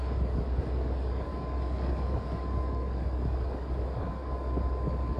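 Fishing boat's engine droning under wind buffeting the microphone and the rush of rough sea along the hull, with a faint steady whine above it.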